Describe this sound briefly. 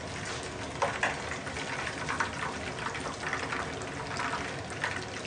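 Shrimp tempura deep-frying in hot oil in a frying pan: a steady sizzle with many small crackles and pops.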